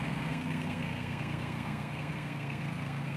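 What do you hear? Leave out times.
Small engine of a miniature railway's diesel-outline locomotive running steadily as it hauls passenger cars away.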